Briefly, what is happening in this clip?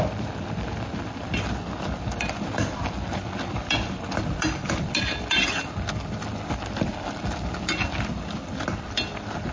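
Steel ladle stirring chopped greens simmering in a stainless steel pot, with repeated clinks and scrapes of metal on metal. A glass pot lid is lifted off and later set back on.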